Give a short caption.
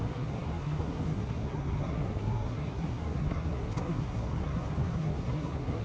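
Steady cabin noise on an Airbus A320 flight deck while taxiing: an even low rumble of the engines at idle and the air conditioning.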